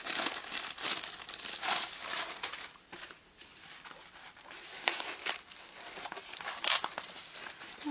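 Plastic packaging crinkling and rustling in irregular bursts as a rolled diamond painting canvas is slid out of a clear plastic tube and unrolled, its clear protective film crackling.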